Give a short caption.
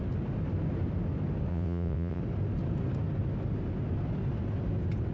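Cabin noise of a Boeing 737-800 airliner on its landing rollout.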